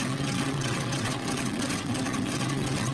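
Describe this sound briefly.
Outsole stitching machine sewing a new leather sole to a boot's welt.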